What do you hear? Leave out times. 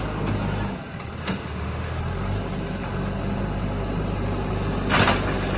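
Backhoe loader's diesel engine running under working load.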